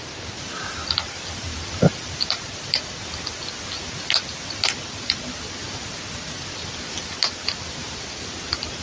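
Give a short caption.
Baby striped skunk biting and crunching at hard dry kibble. It gives about ten faint, sharp clicks at irregular intervals.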